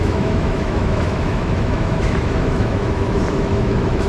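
Steady rumbling hum of an underground MRT station passageway, with a few faint held tones and the light ticks of footsteps on the tiled floor.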